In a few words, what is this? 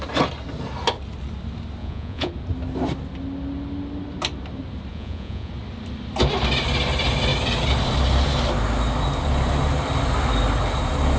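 starter motor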